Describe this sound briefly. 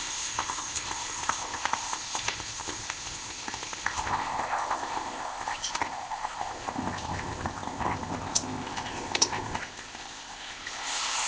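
Tempura deep-frying in hot oil.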